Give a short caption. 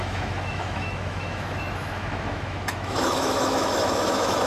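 Railroad train running by with a steady low rumble.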